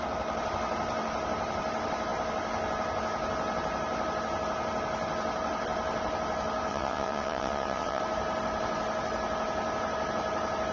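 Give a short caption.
CNC lathe running, its chuck spinning a steel bar against the tool, with a steady machine whine of a few constant tones over a running hum.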